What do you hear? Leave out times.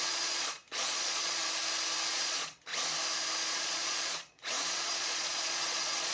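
Hand-held electric drill with a new cobalt bit drilling dry into a cast-iron flywheel hub. It runs in bursts.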